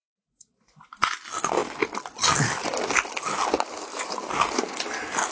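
Crunching and chewing of a Doritos 3D Crunch Three Cheese chip. It starts about a second in and runs as a dense string of crisp crackles.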